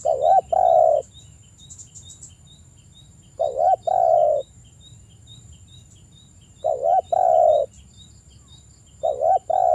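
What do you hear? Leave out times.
Spotted dove cooing.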